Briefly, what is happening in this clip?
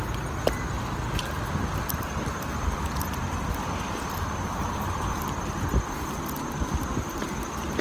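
Footsteps of a person walking, heard as scattered light knocks over a steady low rumble.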